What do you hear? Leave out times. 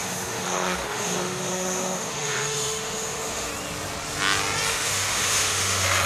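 6S Blade Fusion 360 electric RC helicopter flying: the whine of its motor and rotors, sliding up and down in pitch several times as it manoeuvres and passes.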